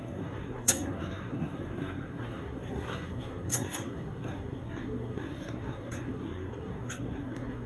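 Mouth sounds of chewing a spoonful of crunchy cereal in milk, with a metal spoon clicking against the plastic bowl a few times, sharpest about half a second in and again about three and a half seconds in. A steady low hum runs underneath.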